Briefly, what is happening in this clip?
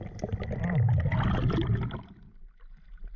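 Water sloshing and gurgling against a diver's camera in loud, uneven bursts as it passes from underwater up through the surface of a shallow lake.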